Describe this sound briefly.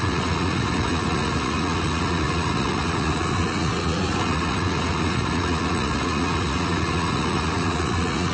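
Rolls-Royce AE3007 turbofan engines of an Embraer Legacy 650 business jet running on the ground before departure.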